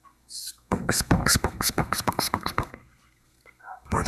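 Close-miked ASMR mouth sounds: a fast run of sharp tongue-and-lip clicks lasting about two seconds, starting about a second in, after a faint whispered hiss.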